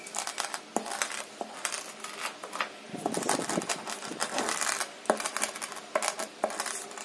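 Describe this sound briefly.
Strip of aluminium oxide sandpaper and a roll of adhesive tape being handled on a desk: paper rustling and crinkling, tape pulled and torn, with scattered small taps.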